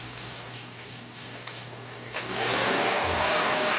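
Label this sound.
vacuum cleaner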